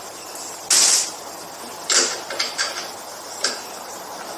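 Parts of a lawn mower handle being fitted together by hand: one sharp snap about a second in, then a quick run of smaller clicks and one more click a little later.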